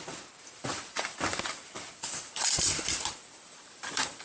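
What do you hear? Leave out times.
Handling noises from a polystyrene foam packaging tray being moved about on a table: irregular clicks, knocks and scratchy scrapes.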